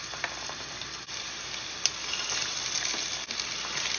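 Fish spring rolls deep-frying in hot oil, just put in: a steady sizzle with scattered sharp crackles and pops.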